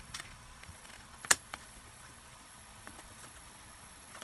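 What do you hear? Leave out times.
Sharp plastic clicks and snaps, about eight of them spread out.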